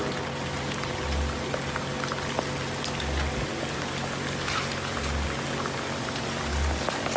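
Ground corn-cob meal pattering and rustling as a hand scoops it up, lets it trickle through the fingers and rakes through the pile, with scattered small ticks over a faint steady hum and two sharp clicks near the end.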